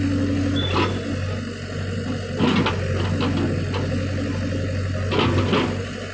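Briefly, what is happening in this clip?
JCB 3DX backhoe loader's diesel engine running steadily under digging load. Four sharp knocks and scrapes come from the backhoe bucket biting into broken concrete and soil.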